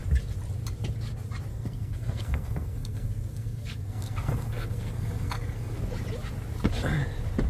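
Wind rumbling on the microphone on an open boat, with scattered light clicks from fishing reels and casting gear as poppers are retrieved and cast.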